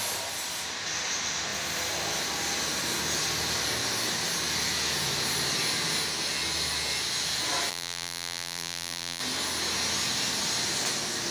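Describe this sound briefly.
Electric arc welding on steel square tubing.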